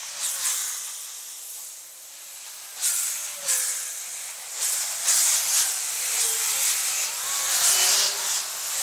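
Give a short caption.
Road traffic on a dual carriageway, sped up fourfold so the passing vehicles come through as a high-pitched rushing hiss that swells and fades again and again.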